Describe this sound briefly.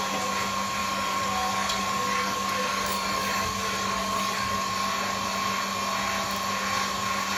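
Steady machine hum and hiss with a constant high whine.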